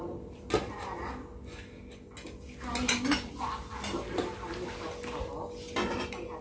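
Cutlery clinking against plates and bowls as food is served: scattered light clinks and scrapes, with a louder cluster a little before three seconds in.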